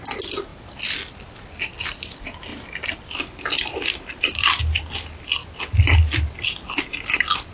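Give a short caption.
Close-miked chewing of fried chicken nuggets and other fast food: many small wet mouth clicks and light crunches, with a few clusters of low thuds.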